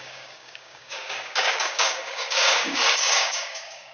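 Wire panels of a folding metal dog crate rattling and scraping against each other as a side panel is swung up into place, a run of scrapes and clanks starting about a second in and dying away near the end.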